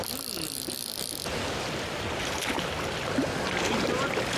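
Creek water running steadily, with a brief high hiss lasting about a second near the start and a few faint ticks later.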